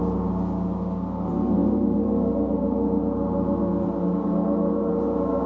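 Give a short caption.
A gong played continuously, a dense wash of many overlapping ringing tones that sustain without a break.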